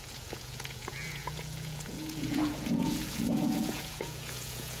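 Onion-tomato masala sizzling in hot oil in an aluminium karahi while the freshly added ground spices are stirred in with a wooden spatula. A louder burst of sound comes about three seconds in.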